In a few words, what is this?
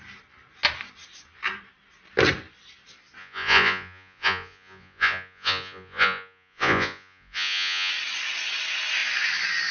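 angle grinder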